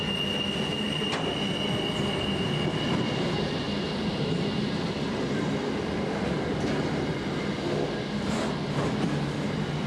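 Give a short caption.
Intermodal freight train's container flat wagons rolling past, a steady rumble of wheels on rail.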